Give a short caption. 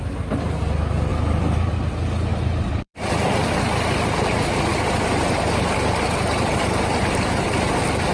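David Brown 995 tractor's three-cylinder diesel engine running steadily under load.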